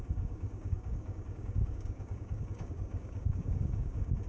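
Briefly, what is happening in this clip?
Motorcycle riding slowly over a rough, wet dirt track, its engine running under a dense, uneven low rumble that shifts in loudness.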